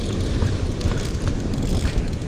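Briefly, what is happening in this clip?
Wind rumbling on the microphone, with the ratcheting clicks and whir of a spinning reel while a fish is on the line.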